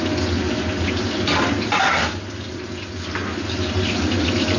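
Kitchen noise: a steady rushing sound with two sharp clatters of kitchenware about a second and a half and two seconds in, the second one louder.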